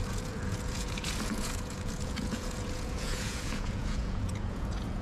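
Street-stall background noise: a steady low rumble with a faint steady hum, scattered small clicks and knocks, and a brief hiss a little past halfway.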